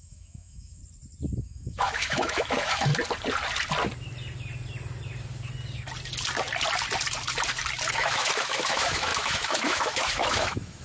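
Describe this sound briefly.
A child's feet kicking and splashing in the water of a tubewell's brick tank, in two stretches of irregular splashes.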